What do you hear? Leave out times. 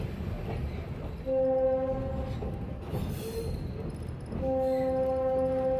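Locomotive's horn sounding a single steady note as the train runs.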